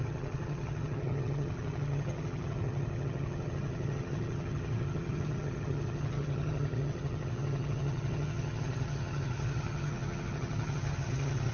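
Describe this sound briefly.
Fiat-Allis FL4 crawler loader's diesel engine running steadily while its rear-mounted backhoe digs.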